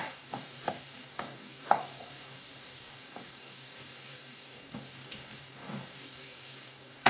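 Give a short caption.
Wooden spoon tapping and scraping a frying pan while stirring diced carrot, onion and pepper sautéing in olive oil, over a low sizzle.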